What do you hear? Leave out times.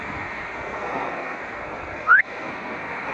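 Surf breaking and washing up on a sandy beach.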